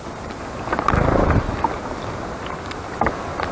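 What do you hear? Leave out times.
Great tits and blue tits bathing in a shallow bird bath: the water splashes as they flutter their wings.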